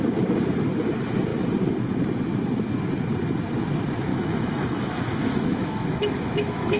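Jet airliner's engines giving a steady, distant roar as it climbs away after take-off, with a few faint clicks near the end.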